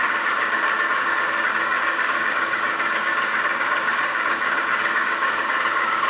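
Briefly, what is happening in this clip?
A steady mechanical hum with a hissing whir, unchanging in level.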